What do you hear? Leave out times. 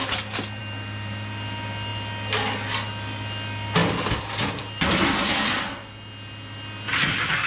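Scrap metal clattering and banging as it is unloaded from a van, with many sharp knocks over a steady engine hum.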